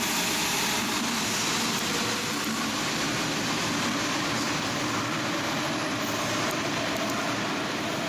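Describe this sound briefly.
Athens Metro electric train pulling out of an underground station: a steady, loud rumble of wheels on rail with a faint whine, echoing off the station walls as it runs into the tunnel.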